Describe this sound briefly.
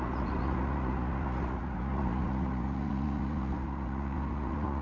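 Mercedes CLA45 AMG's turbocharged four-cylinder engine and exhaust under way, with steady road and tyre noise.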